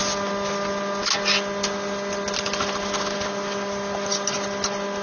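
Light metallic clicks and knocks as a cast iron vise jaw is handled on a steel angle plate, with one sharper knock about a second in. Under them runs a steady electrical hum.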